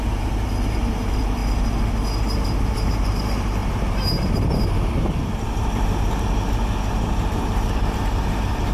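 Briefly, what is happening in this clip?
GWR Class 43 HST diesel power car approaching through the station and passing at close range.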